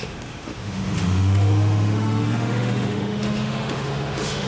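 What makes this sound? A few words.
truck engine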